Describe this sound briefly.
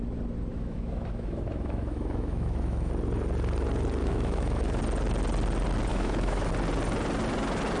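CH-146 Griffon helicopter hovering close overhead.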